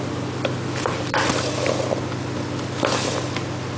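Plain flour being poured into a mixing bowl of butter and sugar, with a few light taps and clicks from the handling, the loudest about a second in, over a faint steady hum.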